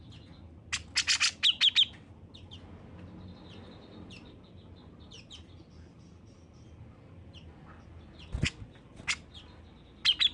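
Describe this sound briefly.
Cucak jenggot (grey-cheeked bulbul) singing.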